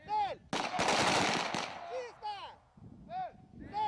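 A volley from several Kalashnikov-type assault rifles about a second in, with sharp reports that ring on for about a second. Short shouted commands come before and after it.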